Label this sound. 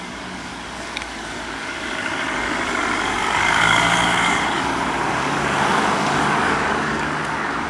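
road traffic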